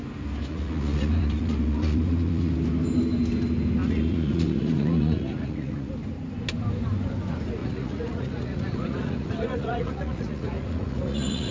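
Street traffic noise: a motor vehicle's engine runs close by as a steady low drone for about the first half, then drops away to a lower traffic background with a few light clicks.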